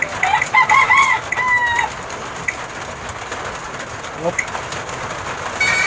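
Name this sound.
rooster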